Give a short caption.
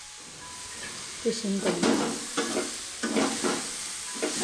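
Chopped onion, capsicum and tomato sizzling as they stir-fry in an aluminium kadhai, with a spatula repeatedly scraping and knocking against the pan as the vegetables are turned.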